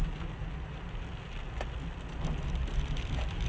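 Steady low rumble of a car driving on a wet road, heard from inside the cabin through a dashcam microphone, with a few sharp ticks.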